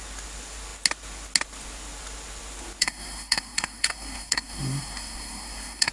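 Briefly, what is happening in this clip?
Computer mouse button clicking.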